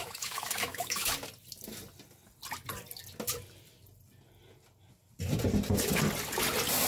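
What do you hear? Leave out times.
Hands swishing and rinsing prickly lettuce leaves in a stainless steel bowl of water, with uneven splashing.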